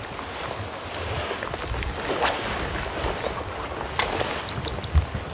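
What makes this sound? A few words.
bird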